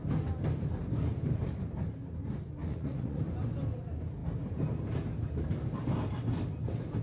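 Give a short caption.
Inside a moving 71-605 (KTM-5M3) tram: a steady low rumble of the wheels and running gear on the rails, with frequent clicks and knocks from the car.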